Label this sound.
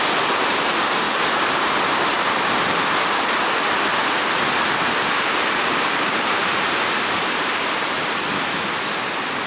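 ocean waves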